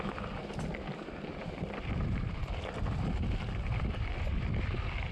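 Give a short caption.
Mountain bike being ridden over a gravel path: tyres rolling and crunching on the gravel, with occasional sharp clicks and knocks from the bike and a steady rumble of wind on the microphone.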